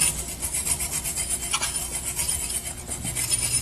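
A 12-gauge bronze bore brush on an aluminum cleaning rod scrubbing back and forth inside the shotgun, a faint, irregular bristly scraping as it loosens powder residue.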